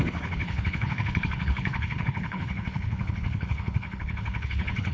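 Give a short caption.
Small tractor's diesel engine running steadily as it drives across a field with its mounted boom sprayer spraying.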